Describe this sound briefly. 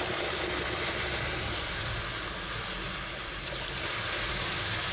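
Water hissing and sizzling as it hits a hot pan of freshly dry-roasted moong dal, flashing into steam.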